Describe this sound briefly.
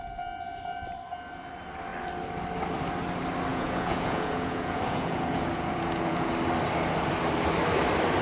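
A Kintetsu electric train runs into the station, wheels rumbling over the rails, its motor whine falling steadily in pitch as it brakes.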